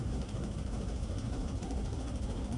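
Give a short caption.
Robinson R44 helicopter running on the ground, its Lycoming six-cylinder piston engine and rotors turning steadily, heard from inside the cockpit: a steady low drone with a constant hum.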